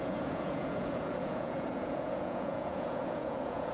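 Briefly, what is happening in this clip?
Alstom Citadis 402 low-floor trams running on their rails.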